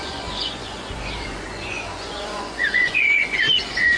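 Birds calling outdoors: faint high calls at first, then a run of short, louder chirps from about three seconds in.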